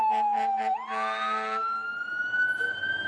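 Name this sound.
fire engine siren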